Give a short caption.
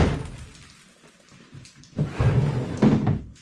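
A plastic kayak being handled and lifted onto a trailer rack of metal conduit: hollow knocks and a scraping rub.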